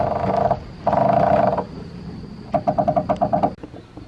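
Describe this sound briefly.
Power drill driving screws into a wooden deck frame, running in several bursts.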